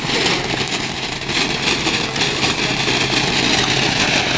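Ground firework spraying a fountain of sparks: a steady rushing hiss with fine crackling.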